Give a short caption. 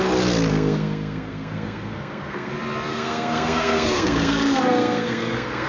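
A field of GT3 race cars, among them an Audi R8 LMS Ultra's V10, passing one after another at racing speed. Several engine notes overlap, climbing and falling in pitch as each car goes by, with short lulls between bunches of cars.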